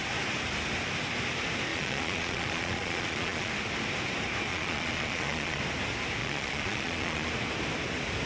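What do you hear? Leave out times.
Wagon tippler dumping a loaded railway coal wagon: coal pouring out of the upended wagon into the hopper makes a steady rushing noise.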